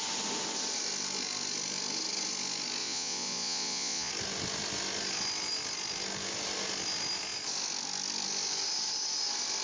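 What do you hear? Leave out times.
Bench grinder's wire wheel spinning, with the steel head of an old hammer held against the wire brush to scour off rust: a steady hiss over the motor hum.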